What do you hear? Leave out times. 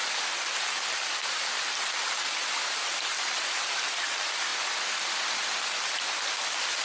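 Heavy rain falling steadily in a dense, even hiss.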